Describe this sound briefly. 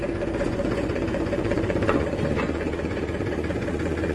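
Powertrac Euro 50 tractor's diesel engine idling steadily, with a few sharp metal clinks from the trailer drawbar and hitch pin being fitted.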